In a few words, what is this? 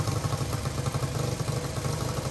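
motorcycle engine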